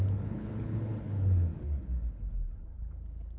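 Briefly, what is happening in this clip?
A Hyundai Terracan's engine idles, heard from inside the cabin.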